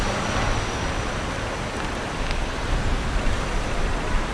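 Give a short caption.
City street traffic.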